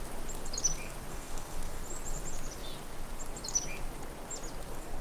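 Small birds chirping: several short, high phrases that fall in pitch, over a steady hiss of outdoor background noise.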